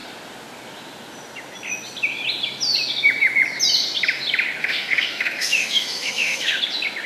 5.30 am. June 2015. Birds sing in the cemetery